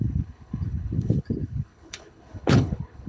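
Low knocks and rumbles of movement as someone gets out of a Honda Jazz, then a small click and the car's door shutting with one loud thud about two and a half seconds in.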